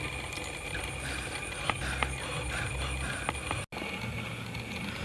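Shell of a cooked egg being cracked and peeled by hand: a few sharp clicks about one and a half to three seconds in, over a steady outdoor background with a short run of repeated calls in the middle. The sound cuts out for an instant about three and a half seconds in.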